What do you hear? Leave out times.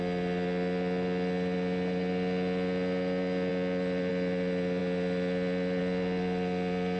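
Mosquito Air ultralight helicopter's engine and rotor running steadily at hover power, heard from the pilot's seat as an even, loud drone with a low buzzing pitch that does not change.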